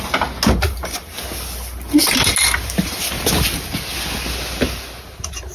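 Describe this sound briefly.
Handheld camera and person moving about.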